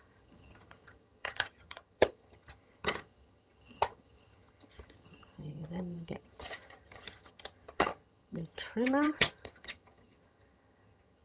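A string of sharp plastic clicks and knocks with light paper rustling as stamping supplies (an ink pad and a clear acrylic stamp block) are handled and cleared away and a paper trimmer is set down on the work mat. A woman's brief voice comes in twice in the second half.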